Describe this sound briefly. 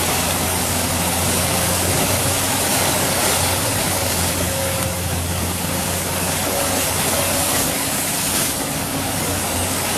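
Fast-flowing floodwater rushing steadily, with the diesel engine of a hydraulic crawler excavator standing in the current running underneath as a low, steady hum.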